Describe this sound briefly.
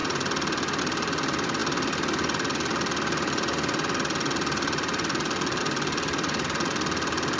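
Film projector running steadily, a continuous mechanical whir that does not change.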